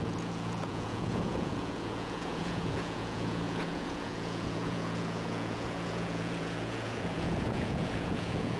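A sailing yacht's engine running at a steady low hum with the wake's water rushing past. Wind buffets the microphone, and the buffeting grows stronger near the end.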